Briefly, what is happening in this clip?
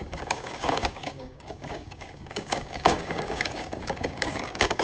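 Cardboard box and clear plastic blister packaging of a trading-card collection box being handled and pried at, giving irregular clicks, taps and crinkles of plastic.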